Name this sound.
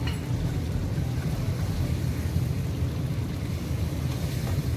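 frying food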